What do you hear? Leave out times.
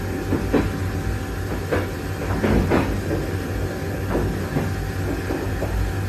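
Running noise inside a moving passenger train coach: a steady low rumble with irregular knocks and rattles from the car body and track.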